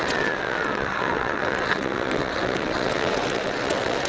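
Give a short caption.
Wind rushing over the microphone of a camera carried on a small remote-controlled aircraft in flight, a steady rush with no motor tone.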